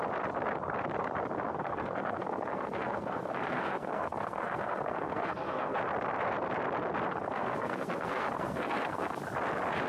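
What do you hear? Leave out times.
Strong wind buffeting the microphone: a loud, continuous rush that swells and dips with the gusts, with waves breaking on the shore beneath it.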